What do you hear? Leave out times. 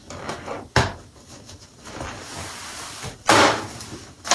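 A cardboard wig box being opened by hand.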